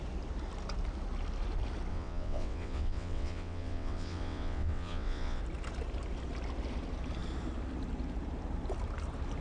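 Wind buffeting the microphone in a steady low rumble, over the wash of small waves lapping against the jetty's rocks. Gusts swell louder about two, three and five seconds in.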